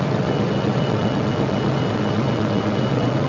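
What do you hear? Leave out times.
Pickup truck engine starting.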